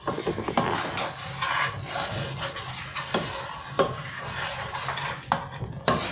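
A metal spoon stirring a thick, milky maja blanca mixture in a stainless steel pot, scraping round the pot with occasional sharp knocks against its side.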